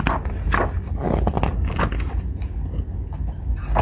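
Paper pages of a picture book rustling and crinkling as they are handled and a page is turned.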